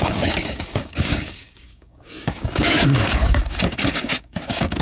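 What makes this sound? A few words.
plastic wrap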